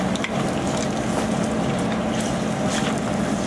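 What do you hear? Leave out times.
Bratwurst sausage sizzling in hot grease in an aluminium skillet, with a few clicks and scrapes of a metal spoon stirring it against the pan, over a steady low hum.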